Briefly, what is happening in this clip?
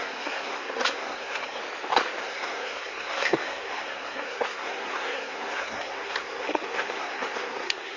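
Footsteps of walking boots on a stony, leafy woodland track, irregular crunching steps over a steady background hiss.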